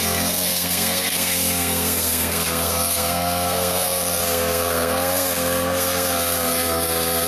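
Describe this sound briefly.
Backpack brush cutter's 42cc engine running steadily at high speed, its pitch wavering slightly as the blade cuts through thick grass.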